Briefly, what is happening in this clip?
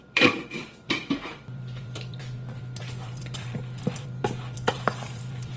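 Hands and a spoon stirring a dry gluten-and-oat mix in a stainless steel bowl, with scattered clicks and scrapes against the metal.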